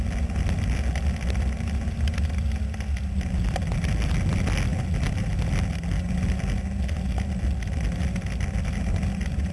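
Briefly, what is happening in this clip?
Four-cylinder dirt-track race car engine heard from inside the car at race speed.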